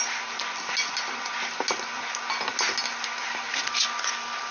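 A rubber spatula knocking and scraping against a mixing bowl and a glass baking dish while a cottage cheese mixture is scooped and dolloped. The sounds are faint, scattered clicks and taps.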